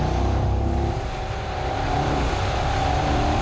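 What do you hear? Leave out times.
Chevrolet Corvette Z07's supercharged 6.2-litre V8 at full effort on an autocross lap, its note climbing under throttle and dropping back several times between the cones.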